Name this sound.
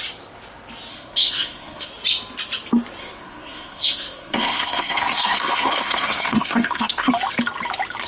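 pouring liquid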